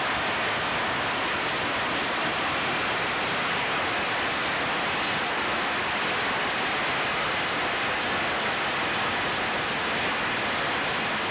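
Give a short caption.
Long strings of Chinese firecrackers going off in a rapid crackle of bangs.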